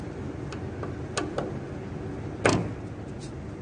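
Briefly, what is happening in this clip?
Scattered sharp metallic clicks and knocks as a screwdriver works the screws and nuts loose from the top mounting strip of an air conditioner's condenser coil, over a steady low hum.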